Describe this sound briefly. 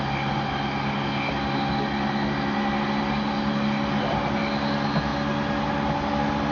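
JR East E231 series suburban train standing still with its onboard equipment running.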